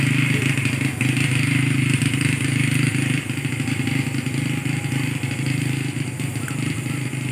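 Steady drone of an engine running at a constant speed, a low even hum that neither rises nor falls.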